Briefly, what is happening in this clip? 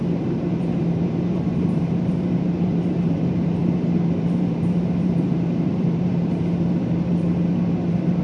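Cabin noise of a Boeing 737-800 on approach, heard from a window seat beside the wing: the CFM56-7B turbofan's steady drone and the rush of airflow.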